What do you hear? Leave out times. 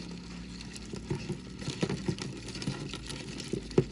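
Horned beetles' claws scratching and clicking on a plastic tub as they crawl over one another.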